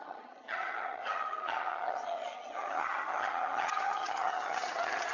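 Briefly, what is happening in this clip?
Dog barking and yipping repeatedly in an echoing hall, each bark trailing off.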